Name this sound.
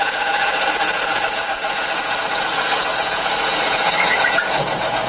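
drill press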